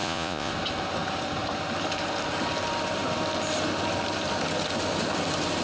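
Diesel engine of a heavy earthmoving machine running steadily at road work, with scattered brief clicks and knocks over it.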